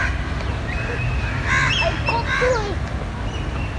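Crows cawing three times in short harsh calls, with faint children's voices calling out over a low outdoor rumble.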